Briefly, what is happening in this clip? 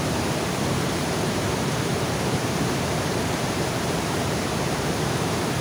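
Water overflowing a dam and pouring over its spillway, a steady, even rush of falling water.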